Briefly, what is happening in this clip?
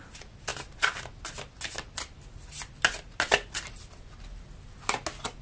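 A deck of oracle cards being shuffled by hand, a faint, irregular run of flicks and clicks as the cards slide and tap together.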